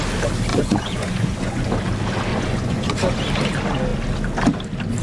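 Boat engine running steadily, a low drone under wind and water noise as the boat moves forward.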